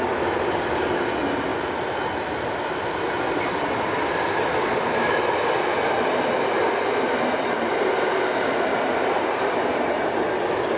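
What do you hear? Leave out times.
Long intermodal freight train of pocket wagons carrying semitrailers rolling past at close range, a steady noise of wheels running on the rails.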